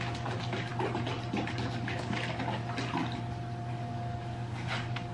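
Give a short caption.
A bottle of salad dressing being shaken.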